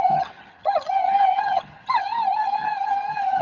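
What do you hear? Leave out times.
German Shepherd whining during a tug-of-war game.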